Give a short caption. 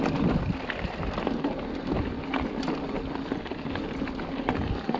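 Mountain bike being ridden over a rough dirt trail: a steady, noisy rumble of tyres and rattling bike, with many scattered clicks and knocks.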